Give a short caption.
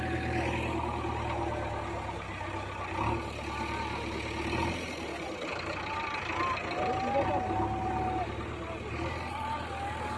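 JCB backhoe loader's diesel engine running as the machine pushes soil with its front bucket, the engine note stepping up and down several times as it works.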